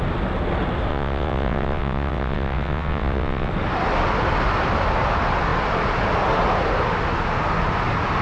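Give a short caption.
Falcon 9 first stage's nine Merlin 1D engines giving a steady, deep rumble as the rocket climbs after liftoff.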